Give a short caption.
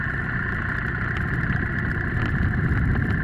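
Steady engine drone and wind rush from a motorcycle riding along a road at a constant pace, picked up by a camera mounted on the bike, with a steady high whine over the top.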